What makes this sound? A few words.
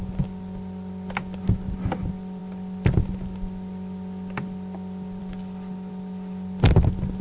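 mains hum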